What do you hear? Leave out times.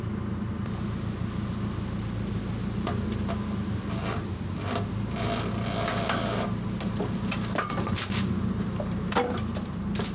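An engine idling steadily, with scattered knocks and clanks of wood and steel as a heavy log is shifted and blocked on a sawmill's steel bed.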